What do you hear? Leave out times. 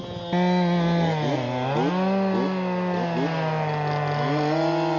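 Two gas chainsaws running under load as they cut through a felled conifer log. The engine pitch wavers up and down as the chains bite into the wood.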